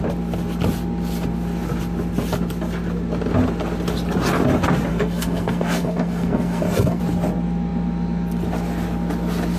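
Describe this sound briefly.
Large cardboard shipping box being handled: irregular knocks, scrapes and flap movements of corrugated cardboard, over a steady low hum.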